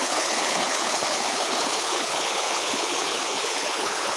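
Shallow stream flowing fast over stones, a steady, even rush of water.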